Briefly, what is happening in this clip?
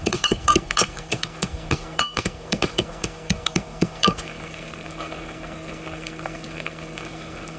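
Metal pestle pounding walnut kernels in a metal mortar.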